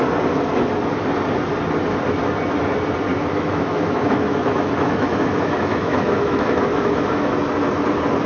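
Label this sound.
lathe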